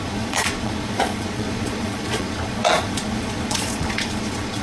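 A few separate sharp clicks and crackles of a plastic-wrapped package being handled and opened, the loudest about three seconds in, over a faint steady low hum.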